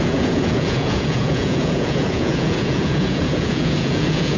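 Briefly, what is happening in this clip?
Freight train's boxcars and refrigerator cars rolling past close by: a steady, loud rumble of steel wheels on the rails with clickety-clack from the wheels crossing the rail joints.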